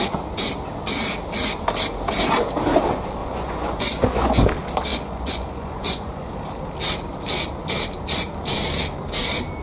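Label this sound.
spray can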